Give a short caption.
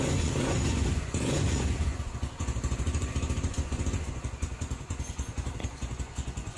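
Kawasaki Barako II motorcycle's single-cylinder four-stroke engine running through a newly fitted chicken-pipe muffler.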